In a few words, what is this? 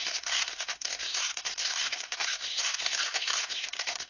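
static noise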